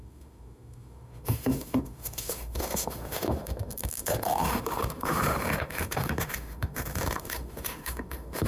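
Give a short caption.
Foil lid being peeled off a plastic Greek yogurt cup.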